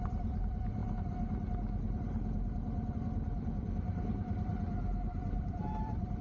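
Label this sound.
vehicle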